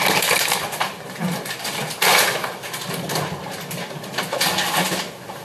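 Scattered light clicks and knocks of someone moving about and handling things in a kitchen, with one sharper knock a little over two seconds in.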